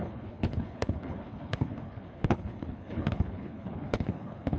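Aerial fireworks shells bursting: a string of sharp bangs, about seven in five seconds at uneven spacing, with a low rumble of echoes between them.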